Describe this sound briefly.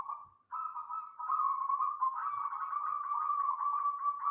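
Zebra dove (perkutut) cooing.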